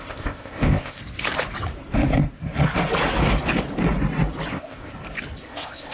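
Hands groping through shallow muddy water, with irregular sloshing and splashing, loudest about two seconds in.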